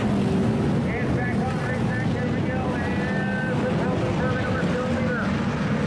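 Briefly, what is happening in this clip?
A field of dirt-track hobby stock cars racing, their engines running together in a steady, continuous drone that rises and falls as the pack passes.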